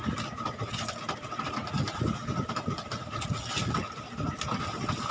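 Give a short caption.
Small fishing boat's engine running steadily at idle, with a constant high whine over an uneven low rumble.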